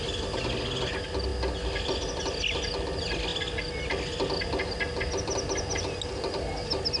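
A morning chorus of wild birds calling together: several quick runs of repeated high chirps and trilling notes overlap, over a steady low hum.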